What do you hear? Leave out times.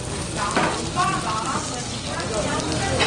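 Beef liver, gopchang, garlic and onion sizzling on a hot metal grill pan, with a few sharp clicks of metal tongs against the pan as the food is turned.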